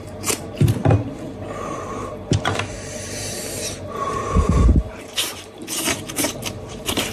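Close-miked wet tearing, sticky squelches and sharp clicks of spicy braised lamb or goat meat being pulled apart and off the bone by hand, with a few low thumps. Near the end comes biting and chewing.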